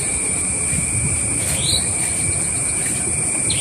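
Night insects trilling steadily at two high pitches, with two short rising chirps, one about two seconds in and one near the end.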